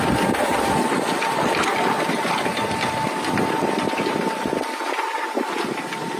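John Deere 6195R tractor's 6.8-litre six-cylinder diesel engine running under load as it pulls a plough, with a thin steady whine and scattered ticks, slowly fading as the tractor moves away.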